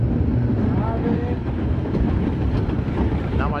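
Steady rumble of a metre-gauge electric train running along the track, heard from inside its rear cab, with snatches of talk in the cab.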